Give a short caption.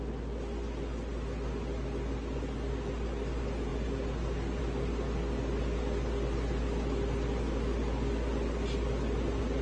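A motor or fan hums steadily with several tones.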